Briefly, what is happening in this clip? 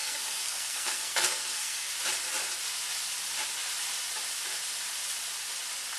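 Ground beef, spinach and mushrooms sizzling steadily in a frying pan while being stirred with a wooden spatula, with a few sharp scrapes and knocks of the spatula against the pan.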